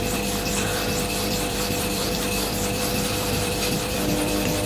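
Steel hair-clipper blade plate rubbed back and forth on a wet 1000-grit Naniwa Chosera water stone, a soft, steady scraping. It is the polishing pass that refines the edge left by the diamond plate.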